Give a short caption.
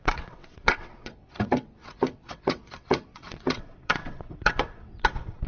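Metal hand tools clicking and knocking on the exhaust fittings of a Bajaj Dominar 400 motorcycle while the catalytic converter is being removed.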